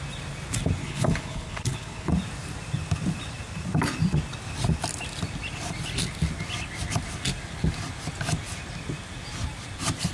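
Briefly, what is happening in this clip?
Kitchen knives chopping broccoli and carrot on wooden chopping boards.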